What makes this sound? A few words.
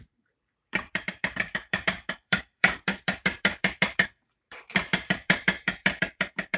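ratchet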